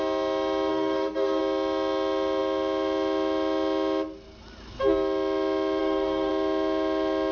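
Air horn sounding two long blasts of several tones at once, the first ending about four seconds in and the second running a little over three seconds after a short gap: the signal that the moved house is in its final position.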